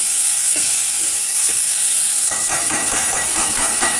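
Chopped onions sizzling as they fry in oil in a stainless steel kadhai. In the second half a metal spoon stirs and scrapes against the pan in a quick run of clicks, about six a second.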